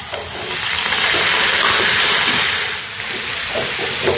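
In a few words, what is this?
frying pan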